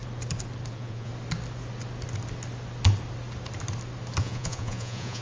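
Typing on a computer keyboard: scattered quick key clicks, with one louder knock about two and a half seconds in, over a steady low hum.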